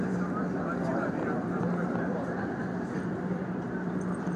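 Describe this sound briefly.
Ferry's engines giving a steady low hum, under indistinct murmur of passengers' voices.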